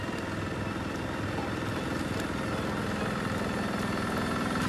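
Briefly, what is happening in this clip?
Engine of a cable-logging yarding system running steadily, slowly getting louder as the grapple carriage comes down the skyline, with a few faint ticks.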